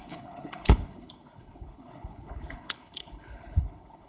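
Raindrops tapping and dripping irregularly on a window pane and sill during a downpour, with a sharp knock about a second in and a dull thump near the end.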